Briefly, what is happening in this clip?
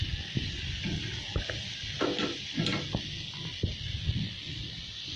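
Hot oil sizzling steadily as a chana dal vada deep-fries in a pan, with scattered light clicks and taps of the metal skimmer and pan.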